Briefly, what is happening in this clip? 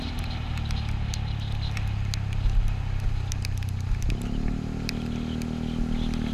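Yamaha Cygnus 125 cc single-cylinder scooter engine running while riding.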